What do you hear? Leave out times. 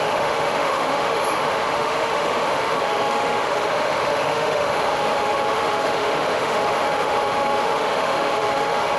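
Kubota 75 hp tractor's diesel engine running steadily under way, heard from inside the closed cab as an even, unchanging hum.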